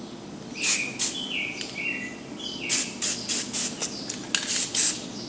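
Aerosol spray paint can sprayed in a series of short hissing bursts along a straight edge, laying down mist at the base of painted waterfalls. Short, high, chirp-like tones fall between the bursts.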